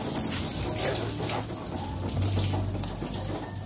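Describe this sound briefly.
Garden hose water running.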